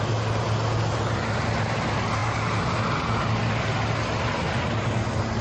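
Steady rushing of running water from a small garden stream and waterfall, with a low steady hum underneath.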